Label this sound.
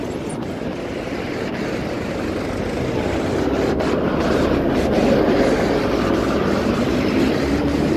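road traffic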